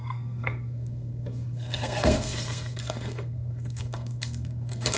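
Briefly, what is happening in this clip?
Kitchen handling sounds.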